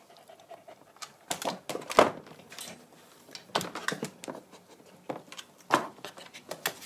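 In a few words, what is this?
dog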